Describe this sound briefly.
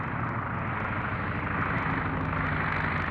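Large-scale radio-controlled model aircraft engine running.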